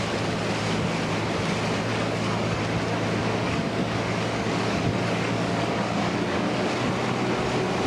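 Small boat's motor running at a steady speed, a low even hum, with water rushing along the hull and wind buffeting the microphone.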